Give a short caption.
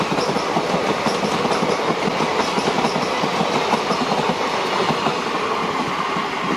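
Passenger train coaches running past at speed, their wheels clicking and rattling over the rail joints in a rapid clickety-clack.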